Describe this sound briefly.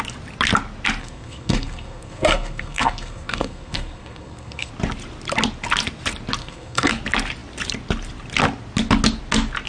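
Hands squeezing, poking and pressing a lump of clear jelly slime.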